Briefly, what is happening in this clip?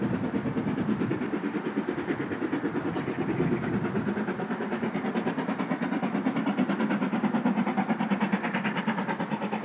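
LMS Stanier Black Five 4-6-0 steam locomotive No. 44871 working a train in the distance, its exhaust chuffing steadily.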